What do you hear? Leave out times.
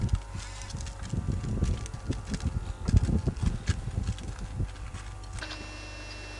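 Low, gusty rumble of wind buffeting the microphone, rising and falling unevenly.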